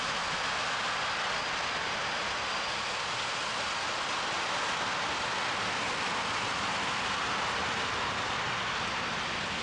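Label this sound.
freight train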